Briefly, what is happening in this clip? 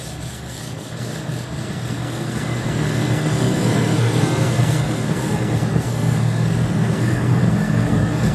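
A cloth duster rubbing across a chalkboard, wiping off chalk writing.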